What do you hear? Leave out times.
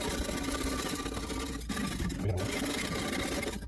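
A hand scraper rasping up and down over the wet, rusty surface of a Lodge cast iron griddle, scraping off rust and heavy buildup. There are a few short breaks between runs of strokes.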